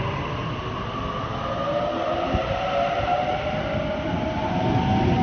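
Sydney Trains Waratah (A set) electric double-deck train pulling away from the platform. Its traction motors whine in several tones that rise in pitch as it gathers speed, over the steady rumble of the wheels.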